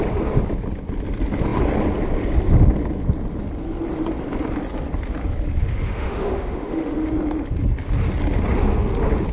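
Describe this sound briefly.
Wind buffeting the microphone and tyres rumbling over the dirt trail as an electric mountain bike rides downhill, with a few sudden jolts where the bike hits bumps.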